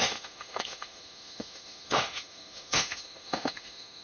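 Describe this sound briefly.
A machete blade chopping into the bark of a bendo tree trunk to open cuts for tapping its sap.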